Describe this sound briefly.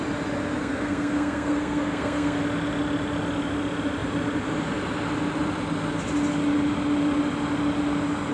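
Steady drone of a passenger ferry's diesel engines: a constant low hum over an even rushing noise.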